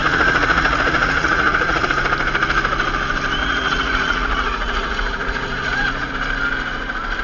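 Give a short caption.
A steady engine drone holding one low pitch, with spectators' voices and cheers over it.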